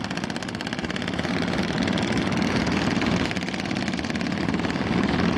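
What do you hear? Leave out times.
Engines of cross-river sampan boats running, a steady engine drone.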